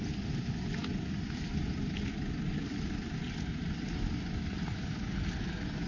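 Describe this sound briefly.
Wind buffeting the microphone: a steady low rumble that flutters unevenly, with faint ticks scattered through it.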